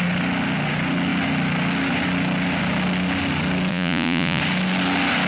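Steady drone of a four-engined Avro Lancaster bomber's piston engines on takeoff, the pitch of the engines wavering slightly, under the hiss of an old film soundtrack.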